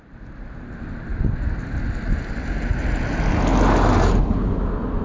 Sound effects > Vehicles
Outdoor recording of a passing car on Malminkaari Road in Helsinki. Captured with a OnePlus 8 Pro using the built‑in microphone.